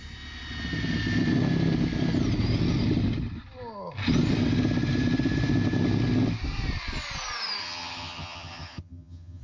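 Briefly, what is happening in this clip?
Corded reciprocating saw cutting into the rubber-and-metal bushing of a front lower control arm held in a vise, to get the old bushing out.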